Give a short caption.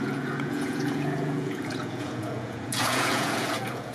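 Water sloshing and pouring as a plastic jug is dipped into a barrel and emptied into a bucket, with splashing of the water in the bucket.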